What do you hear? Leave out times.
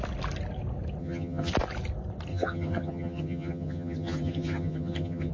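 Shallow muddy water splashing and sloshing as hands grope through it and grab at thrashing catfish. Small wet clicks run throughout.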